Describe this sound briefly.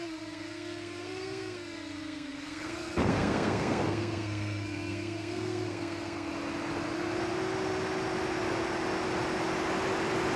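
Hubsan H501SS quadcopter's brushless motors, heard from its onboard camera, running on a 3S 11.1 V battery as it lifts off and flies, a steady hum whose pitch wavers with throttle. Heavy wind noise on the surface-mounted microphone.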